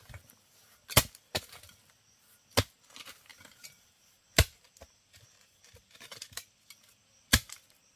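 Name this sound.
chopping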